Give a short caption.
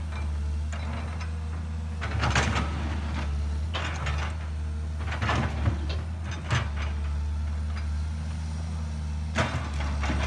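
Komatsu PC200-8 excavator's SAA6D107E-1 six-cylinder diesel engine running steadily while it digs.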